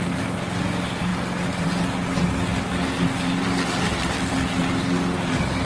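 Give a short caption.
Husqvarna LC 48V walk-behind lawn mower's Briggs & Stratton 650-series four-stroke engine running steadily under load as the mower cuts grass.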